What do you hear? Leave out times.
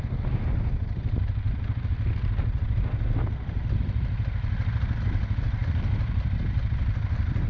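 CFMOTO CFORCE 625 ATV's single-cylinder engine running at speed under heavy wind noise on the microphone.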